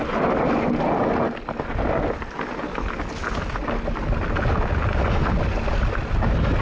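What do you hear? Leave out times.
Mountain bike descending a rough trail at speed: tyres rolling and skidding over dirt and rock, with the bike rattling and knocking over bumps and wind buffeting the microphone.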